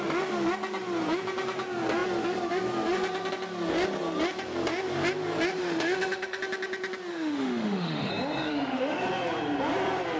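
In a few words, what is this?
engine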